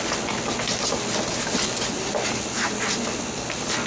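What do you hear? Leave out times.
Two-month-old Maltese puppies scuffling around and climbing into a cardboard box: scattered light taps, scratches and cardboard rustles.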